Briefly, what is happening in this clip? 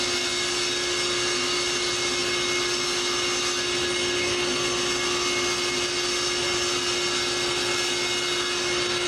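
Table saw running steadily with a combination blade set low, cutting a shallow groove into a plywood panel.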